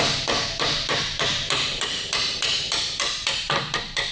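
A hand tool working a bolt on the Indian 741B's engine casing: a quick, even run of sharp metallic taps, about three to four a second, each ringing briefly.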